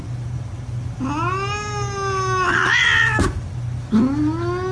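Domestic cat yowling at another cat in two long drawn-out calls, each sliding up in pitch and then held. The first breaks into a harsh, raspy hiss near its end. The calls are a defensive warning.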